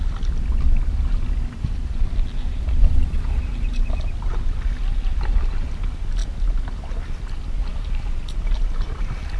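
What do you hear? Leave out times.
Kayak paddling: water splashing and dripping off the paddle with small irregular clicks, over a steady low rumble.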